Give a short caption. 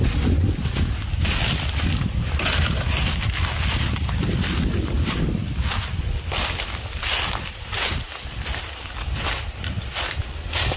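Footsteps crunching and crackling through dry, cut corn stalks and stubble.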